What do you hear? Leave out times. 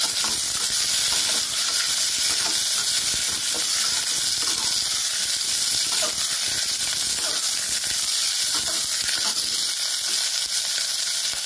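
Baby corn sizzling in a little oil in an aluminium pot: a steady frying hiss.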